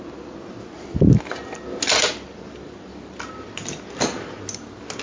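Hard plastic flyback transformer housings being handled and set down: one low thump about half a second in, then a scatter of sharp clicks and clacks.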